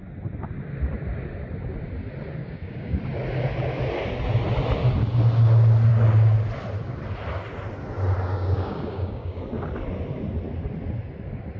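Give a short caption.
Low-flying C-130 Hercules passing.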